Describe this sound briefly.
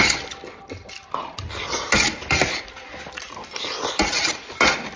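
A metal spoon scraping and clinking again and again against an enamel plate as rice is scooped up and eaten, in irregular sharp clicks and short scrapes, with eating sounds between.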